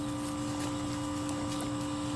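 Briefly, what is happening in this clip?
A steady low hum runs under two brief vocal sounds.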